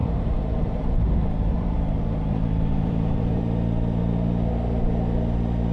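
Yamaha Tracer 9 GT's three-cylinder engine running at a steady speed while cruising, its even engine note under a low haze of road noise.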